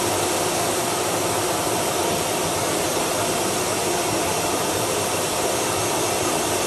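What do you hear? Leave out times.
Jet engines of a Boeing 737 airliner running at idle: a steady rushing whine that holds level without change.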